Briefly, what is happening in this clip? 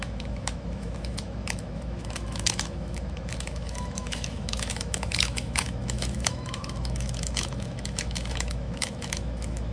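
Clear cellophane bag crinkling and crackling as hands slide a round bar of soap into it and handle the bag, with many small sharp crackles coming irregularly throughout.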